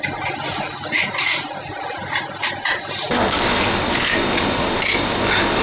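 Hand-held vegetable peeler scraping the skin off a potato in a series of short, sharp strokes.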